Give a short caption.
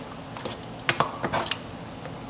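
A utensil stirring a thick pot of red beans, rice and sausage, scraping and clinking against the metal pot.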